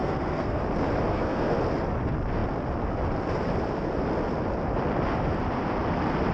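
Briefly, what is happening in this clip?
Airflow from a paraglider's flight buffeting a selfie-stick action camera's microphone.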